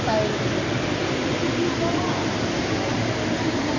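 Steady background noise of a busy shopping-mall concourse, with faint voices of people talking.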